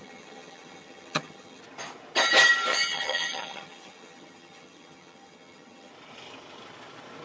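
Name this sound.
barrier impact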